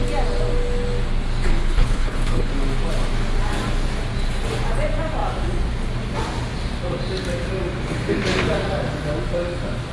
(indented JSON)
{
  "title": "恆春公有市場, Hengchun Township - Public retail market",
  "date": "2018-04-02 16:10:00",
  "description": "In the Public retail market, traffic sound",
  "latitude": "22.00",
  "longitude": "120.75",
  "altitude": "23",
  "timezone": "Asia/Taipei"
}